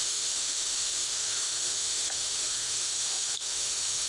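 Steady hiss with a low hum underneath and a single faint click about three and a half seconds in.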